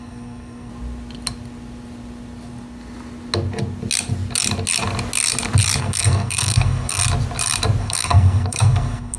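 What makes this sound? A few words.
ratchet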